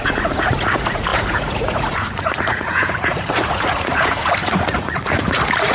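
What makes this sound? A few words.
duck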